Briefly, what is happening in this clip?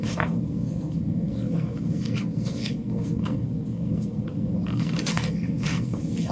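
Pages of a hardcover picture book being turned by hand: several soft, faint paper rustles and flicks over a low steady room hum.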